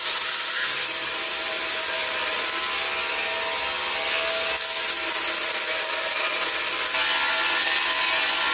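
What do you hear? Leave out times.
Belt grinder running while a wooden knife handle is pressed against the moving sanding belt to grind its profile.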